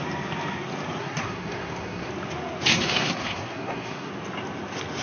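Dachshund gnawing on a chew stick: faint chewing with small scattered clicks, and a louder burst about three seconds in.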